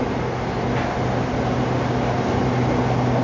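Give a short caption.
Hitachi-built electric commuter train under way, its traction motors whining over a steady low hum.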